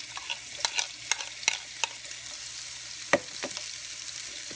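Sliced onion sizzling in hot oil in a nonstick frying pan, with several sharp clicks of a metal spoon against the plate and pan, the loudest a little past halfway.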